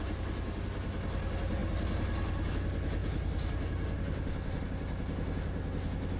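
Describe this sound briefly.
A wooden river boat's engine running steadily under way.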